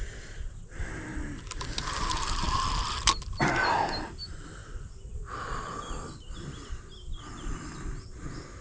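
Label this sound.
breathing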